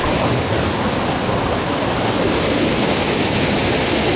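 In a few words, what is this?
waterfall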